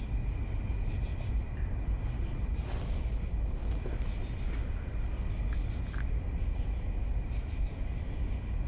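A steady chorus of night insects, shrill even trilling at several pitches at once, over a steady low rumble, with a few faint ticks.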